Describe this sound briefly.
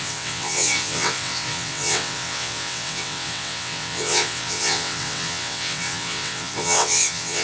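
Sliced onion, garlic and green chillies sizzling steadily in hot oil in a karahi, being fried toward golden for a tempering.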